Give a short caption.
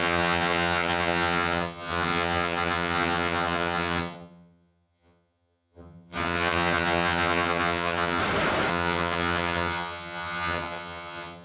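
Reciprocating saw (Sawzall) cutting through sheet-metal ductwork, the return boot under a furnace. A few short starts.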